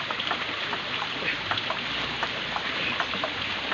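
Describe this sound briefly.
Table tennis rally: light, irregular clicks of the ball off bats and table over a steady hiss.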